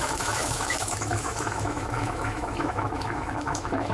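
Vegetable curry boiling and bubbling in the pan, with crackling sizzle from the hot mustard-oil tempering of black cumin and green chilli just stirred in. The crackle is busiest in the first second and thins out, leaving a steady bubbling simmer.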